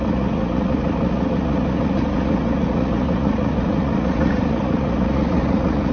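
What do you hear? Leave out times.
A vehicle engine running steadily at a constant pitch.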